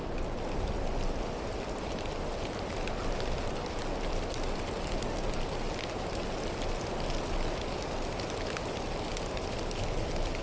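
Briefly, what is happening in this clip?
Steady rain pattering.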